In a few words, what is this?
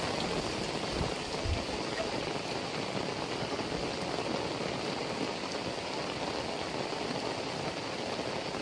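rain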